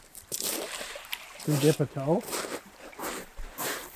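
Small lake waves lapping and sloshing at a pebbly shoreline in irregular splashes. A voice speaks briefly in the middle.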